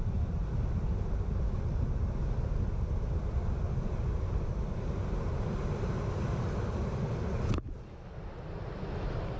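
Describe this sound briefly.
Bass boat running under way on its Mercury Pro XS four-stroke outboard, with heavy wind noise on the microphone.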